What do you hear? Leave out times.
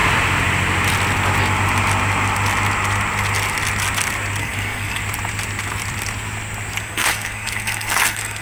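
Hands working the plastic fuel pump assembly and its wiring on a removed fuel tank: soft rustling and crinkling.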